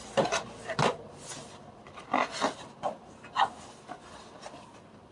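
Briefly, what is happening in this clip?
Glossy pages of a large photo book being turned and handled: irregular paper rustles and flaps, with a few sharper snaps of the stiff pages.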